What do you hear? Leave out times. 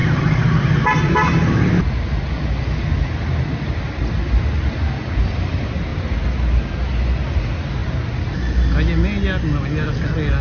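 City street traffic: a steady low rumble of road vehicles.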